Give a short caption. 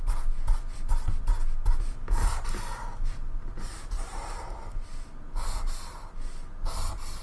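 Black felt-tip marker drawing on paper in many quick, short scratchy strokes.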